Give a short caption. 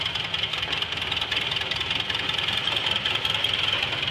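Wallis Cub tractor's engine running steadily under way, with a regular beat.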